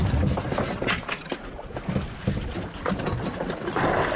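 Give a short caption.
Irregular mechanical clicks and knocks from a conventional jigging reel, a Shimano Ocea Jigger, being cranked and handled while a fish is played on a bent rod.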